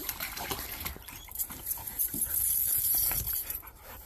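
Dogs moving about on bare dirt, with light scuffs and clicks. A little over two seconds in comes a louder rush of water splashing for about a second as a husky steps into a plastic kiddie pool.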